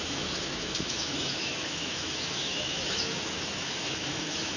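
Steady rain falling, an even hiss, with a few faint bird calls.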